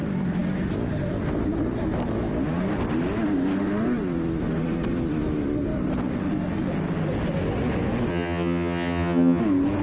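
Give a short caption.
250cc MX2 motocross bike engine racing hard, its pitch rising and falling over and over as the throttle is opened and closed and the gears change, heard close up from the rider's onboard camera.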